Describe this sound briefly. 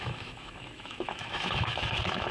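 Yellow padded mailer envelope being handled and opened by hand.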